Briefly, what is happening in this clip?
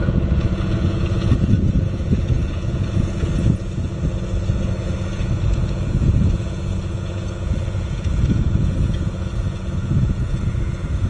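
Tractor engine running steadily under load as it pulls a Köckerling Rebell T600 classic disc harrow through stubble, with the rumble and clatter of the discs and roller working the soil.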